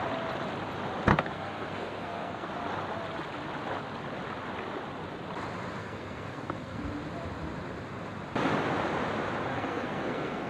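Steady wash of sea waves on the shore, with a sharp click about a second in. The wash grows louder for the last two seconds or so.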